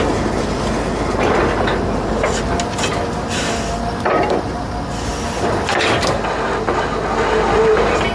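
Truck-mounted borewell drilling rig running steadily, its engine and machinery making a constant drone, with about four sharp clanks at the drill head, the loudest a little past the middle.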